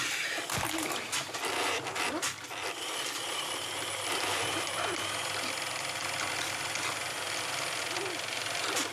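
Two sharp knocks, one right at the start and another just under a second in, then an electric sewing machine running steadily with a low hum.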